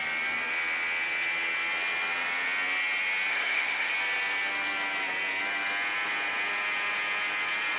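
Sport bike engine pulling hard at high revs in third gear as the bike accelerates, its pitch climbing slightly and then holding steady, with wind rush over the camera.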